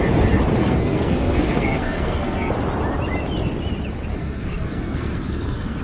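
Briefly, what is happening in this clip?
Background nature ambience.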